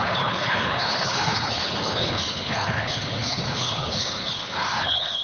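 Basketball game in a gym: a basketball bouncing on the hardwood court, with short high squeaks and players' voices in the echoing hall.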